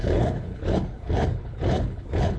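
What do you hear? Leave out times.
Ford 7.3 Powerstroke turbo-diesel V8 cold-starting, heard at its 4-inch exhaust tip.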